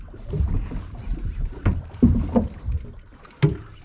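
Water sloshing and splashing beside a small fishing boat, with wind buffeting the microphone, broken by two sharp knocks, one about one and a half seconds in and one near the end.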